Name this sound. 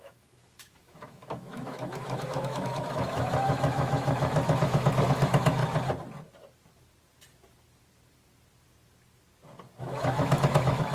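sewing machine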